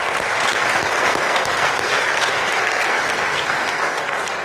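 Church congregation applauding: a dense patter of clapping, with a few louder single claps standing out in the first two seconds, fading near the end.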